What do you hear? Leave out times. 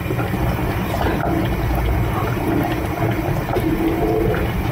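Tomato sauce simmering faintly in a pan, with small pops and clicks as a wooden spoon stirs it.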